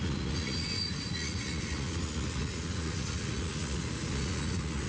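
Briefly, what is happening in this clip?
Freight train cars rolling past, a steady loud rumble with wheels clattering on the rails and a few brief, thin, high wheel squeals.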